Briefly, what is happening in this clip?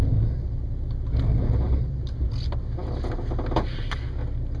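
Jeep Cherokee XJ's engine running at low speed with a steady low rumble as the Jeep crawls up a rock ledge, with occasional sharp knocks.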